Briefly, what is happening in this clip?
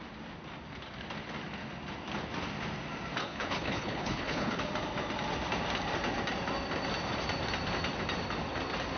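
R142A subway train pulling into an elevated station.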